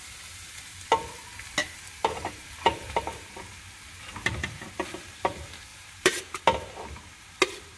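A metal spoon knocking and scraping against steel vessels as cooked rice is emptied into a steel pot of fried vegetables: about a dozen sharp clinks, some ringing briefly, starting about a second in, over a low steady hiss.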